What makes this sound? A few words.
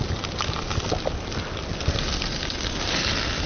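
campfire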